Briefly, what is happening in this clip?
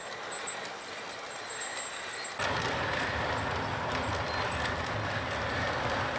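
HO scale model passenger train running on the layout's track: a steady rolling rumble with fine rapid clicking from wheels and motor.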